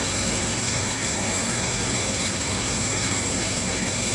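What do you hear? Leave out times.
Shvetsov ASh-62 nine-cylinder air-cooled radial aircraft engine running just after a cold start.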